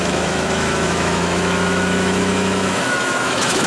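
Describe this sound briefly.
Small engine of a golf-style work cart running while it drives.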